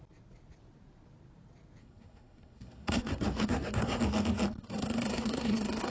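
A small metal file rasping against the rim of the drill's DC motor can, where the end cap sits. It starts about two and a half seconds in with quick back-and-forth strokes, then runs on as a steadier rasp.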